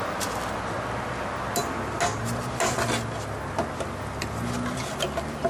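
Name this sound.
wooden boards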